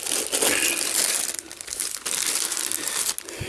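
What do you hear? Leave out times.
Thin clear plastic bag crinkling as the jeans sealed inside it are handled and turned over.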